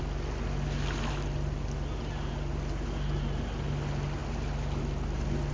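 Wind and water noise aboard a Leopard 45 sailing catamaran under way, over a steady low hum, with a brief louder rush about a second in.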